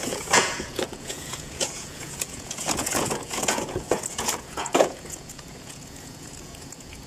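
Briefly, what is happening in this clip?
A new paper oil filter element being unpacked from its cardboard box and plastic wrap.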